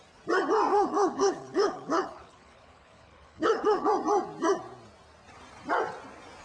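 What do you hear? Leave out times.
A dog barking in runs of several quick barks, with short pauses between the runs.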